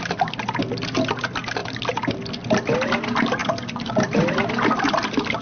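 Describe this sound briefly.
Raw eggs being cracked against a steel bowl, a run of short sharp clicks and taps.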